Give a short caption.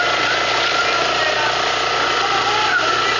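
Stationary Keikyu 1890-series electric train giving a steady electrical whine over a low hum.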